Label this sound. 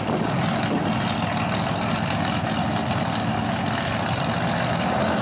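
car engine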